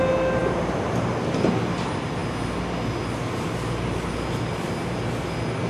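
BART train moving along the platform in the station, a steady rumble of wheels and motors. A steady tone at the start stops about half a second in.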